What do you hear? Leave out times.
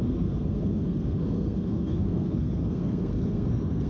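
Steady roar of a jet airliner's engines and rushing air, heard from inside the passenger cabin while the plane climbs after takeoff; the sound is deep, even and unbroken.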